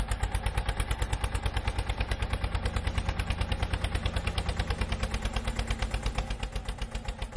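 Tractor engine running at a steady idle-like chug, a rapid even train of beats.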